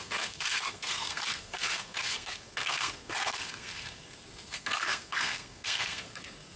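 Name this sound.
trowel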